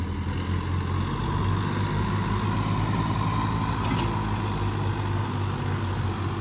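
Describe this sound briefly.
Farm tractor's diesel engine working steadily under load as it pulls a heavily loaded two-wheel trolley.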